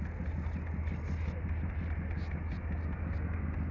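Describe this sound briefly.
Steady low drone of an idling engine.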